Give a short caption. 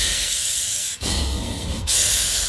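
Beatboxer making hissing, breathy noise sounds into a microphone: several sustained blasts that switch abruptly from one to the next, some with a deep bass under them.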